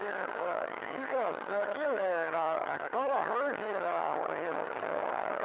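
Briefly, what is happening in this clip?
CB radio receiver on channel 28 picking up distant skip: garbled, hard-to-make-out voices through static. Steady whistling tones sound under the voices at times.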